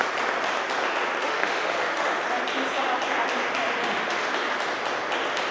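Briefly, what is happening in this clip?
The last note of a hand-pumped harmonium fading away.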